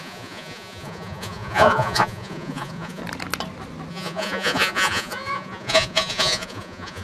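A kitchen knife saws through a plastic seasoning sachet with a scratchy rasping, and the packet crinkles as the powder is shaken out. A single sharp, loud sound comes about two seconds in.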